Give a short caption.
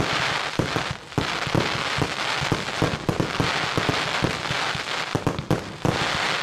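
Fireworks display: a rapid, unbroken run of bangs from shells and cakes going off.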